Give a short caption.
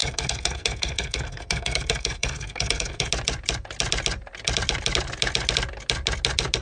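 Typewriter being typed on quickly.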